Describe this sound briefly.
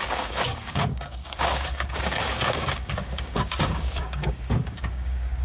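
Metal tiller parts clinking and packaging being handled during unpacking: a run of scattered, irregular sharp clinks and knocks with some rustling.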